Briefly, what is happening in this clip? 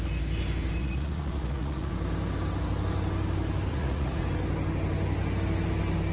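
Heavy diesel engine running steadily at a constant note amid street traffic.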